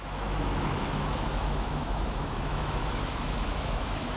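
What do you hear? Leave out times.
Street traffic noise on wet city roads.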